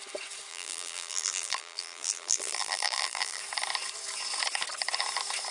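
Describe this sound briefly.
A cloth rubbing finishing oil into an end-grain wooden cutting board, a continuous swishing with many small clicks as it is wiped back and forth. A faint steady hum runs underneath.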